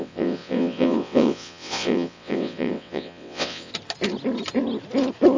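Domestic pigeon cooing: a quick run of short low coos one after another, with a few sharp clicks from about halfway in.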